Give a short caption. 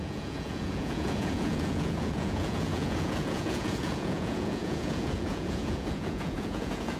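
Freight cars of a CN freight train rolling past at close range: a steady rumble of steel wheels on rail with a running clickety-clack, swelling and easing slightly as different cars go by.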